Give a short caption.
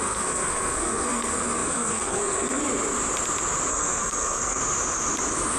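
Cicadas droning steadily in a high, continuous buzz.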